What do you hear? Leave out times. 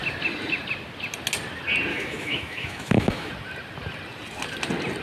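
A few sharp clicks or knocks.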